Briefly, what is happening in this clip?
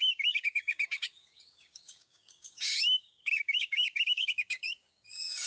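Oriental magpie-robin (kacer) singing: loud, repeated phrases of quick whistled notes in short runs with brief pauses between them, broken now and then by a harsh, scratchy note.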